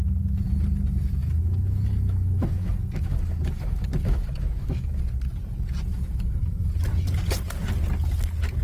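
Off-road vehicle engine running steadily under a heavy low rumble, with scattered knocks and rattles from about two and a half seconds in.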